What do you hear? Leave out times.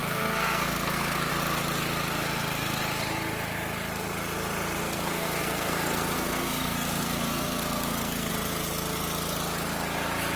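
Walk-behind petrol lawn mower engine running steadily while cutting grass.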